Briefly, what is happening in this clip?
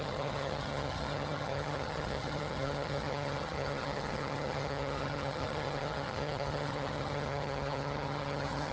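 Gleaner combine harvester running while it cuts soybeans with its draper header: a steady mechanical hum with a held whine, growing gradually louder as the combine approaches.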